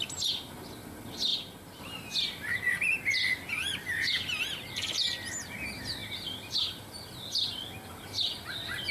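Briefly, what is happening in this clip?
Juvenile European goldfinches chirping and twittering at a feeder.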